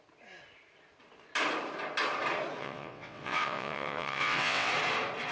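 Corrugated steel roof sheet scraping and rattling as it is pushed up over the carport's steel frame: a sudden loud start about one and a half seconds in, a couple of sharp bangs, then a long scrape near the end.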